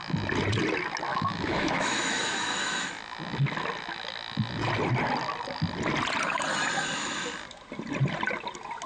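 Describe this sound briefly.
Scuba regulator breathing underwater.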